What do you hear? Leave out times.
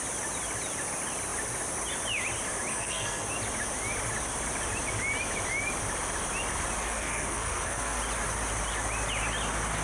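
Forest ambience: a steady high insect drone with scattered short bird chirps.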